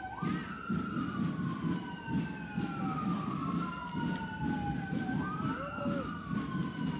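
Emergency vehicle sirens wailing, two of them overlapping, each sweeping slowly up and down in pitch every few seconds, over a steady low rumble.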